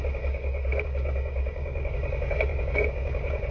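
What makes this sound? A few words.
UTV engine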